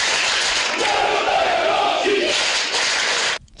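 Crowd noise, a steady mass of cheering and shouting, that cuts off abruptly about three and a half seconds in.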